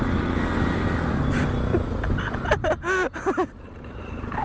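Bajaj Pulsar NS200 motorcycle riding in town traffic, with steady engine and wind noise that drops away about four seconds in as the bike slows. Just before that, a voice calls out a few short cries that rise and fall in pitch.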